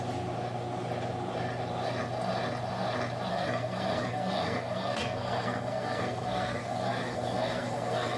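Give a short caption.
Brastemp Ative BWL11 top-loading washing machine starting its spin.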